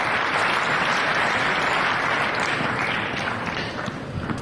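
Tennis audience applauding between points, the clapping dying away over the last second or so.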